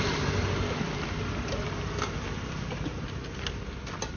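Small motorbike engine humming steadily, then fading away after about a second, leaving a noisy hiss with a few light knocks.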